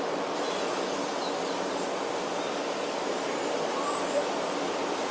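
Forest ambience: a steady, even rushing noise with a few faint, short bird calls over it, one about a second in and a couple of notes near the end.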